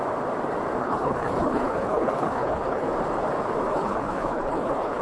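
Steady rush of whitewater in mountain-river rapids, heard close up from a small raft running through them.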